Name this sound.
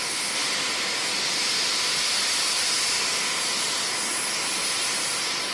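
helicopter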